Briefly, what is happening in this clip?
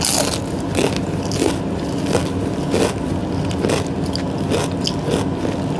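Close-miked chewing of a crusty sauce-topped bread pastry: a string of crisp crackles and mouth clicks.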